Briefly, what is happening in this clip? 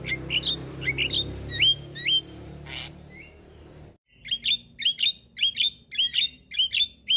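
Javan myna calling and singing: a fast, continuous chatter of sharp chirps, clicks, squawks and whistled notes.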